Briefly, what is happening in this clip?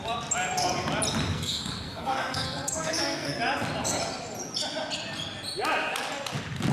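Live basketball play in a gymnasium: the ball bouncing on the hardwood floor, with players' indistinct shouts and calls echoing in the hall.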